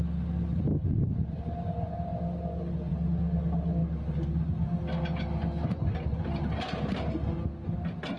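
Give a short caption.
Diesel engines of a Hitachi hydraulic excavator and a dump truck running steadily while the truck is loaded, with repeated knocks and clatters of soil and rocks dropping into the truck's steel bed.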